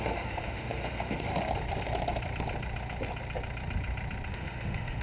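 A vehicle engine running steadily at low revs, with many short light clicks over it.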